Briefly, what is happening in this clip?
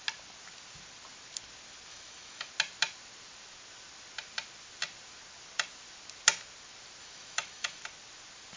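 Sharp, irregular light clicks and taps, about twenty, some in quick pairs, as a cat paws at a thin plastic stick poked through the gap between two doors and the stick knocks against the door edges.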